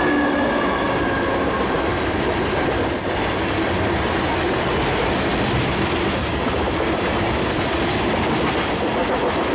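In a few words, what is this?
freight train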